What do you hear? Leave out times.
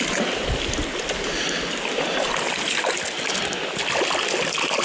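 Water of a small stream running and gurgling over rocks, with scattered short knocks and a few louder swells.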